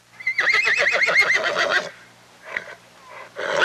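A horse whinnying: one long, high call of about a second and a half whose pitch quavers rapidly up and down. Then come two short soft sounds, and near the end a second neigh begins with a rising pitch.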